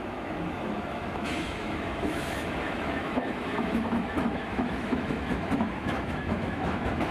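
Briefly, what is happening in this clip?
Class 66 diesel-electric freight locomotive, with its two-stroke EMD V12 engine running, passing close by with a train of freight wagons.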